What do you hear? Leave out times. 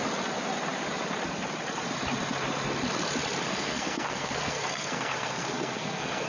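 Crawler bulldozer's diesel engine running steadily.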